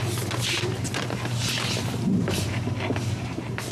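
Irregular footsteps and rustling over a steady low hum.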